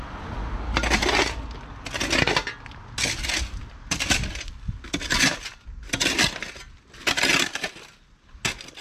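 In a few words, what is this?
shovel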